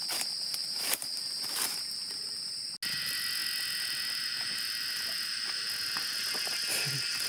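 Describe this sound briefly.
Cicadas buzzing in a steady, high-pitched drone.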